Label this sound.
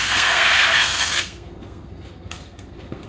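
air blow gun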